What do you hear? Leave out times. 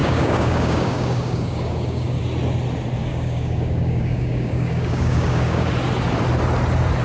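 Atlantic Ocean surf breaking on the shore: a steady wash of waves.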